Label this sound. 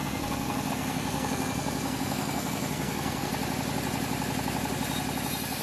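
bandsaw sawmill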